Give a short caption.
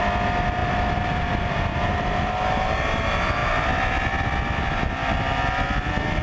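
Honda CBR954RR sportbike's inline-four engine running hard on track. Its pitch rises and falls several times with throttle and gear changes.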